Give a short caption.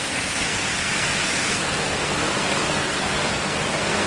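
Steady rush of wind over the microphone in flight, with a faint low steady hum beneath it.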